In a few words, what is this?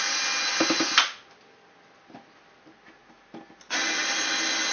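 electric screwdriver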